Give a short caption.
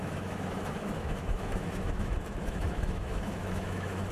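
Kubota DC-70 rice combine harvester's diesel engine running steadily as the machine cuts rice.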